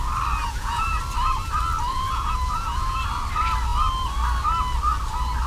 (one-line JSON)
{"title": "Black hooded cranes from 200m 흑두루미 - Black hooded cranes from 200m 훅두루미", "date": "2020-01-25 12:30:00", "description": "migratory birds gather and socialize in post harvest rice fields...distant sounds of surrounding human activity...", "latitude": "34.88", "longitude": "127.51", "altitude": "4", "timezone": "Asia/Seoul"}